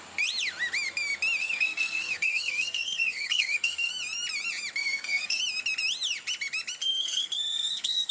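Kathputli puppeteer's mouth reed whistle (boli) voicing the marionettes: a shrill, warbling whistle whose pitch wobbles rapidly up and down. It breaks off for under a second at the start, then runs on, climbing higher near the end.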